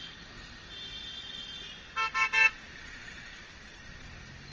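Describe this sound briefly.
Taxi engine running in traffic, heard from inside the cabin, its low note rising and falling as the car speeds up and slows down. Vehicle horns toot over it.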